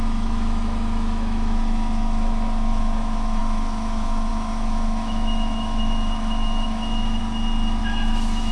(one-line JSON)
{"title": "Brookwood Rise, Northside, Dublin, Irlande - in the DART going to Howth", "date": "2019-06-21 15:19:00", "description": "Field recording in the DART, Stop Stations, Going to Howth\nRecording Gear : Primo EM172 omni (AB) + Mixpre-6\nHeadphones required", "latitude": "53.38", "longitude": "-6.19", "altitude": "26", "timezone": "Europe/Dublin"}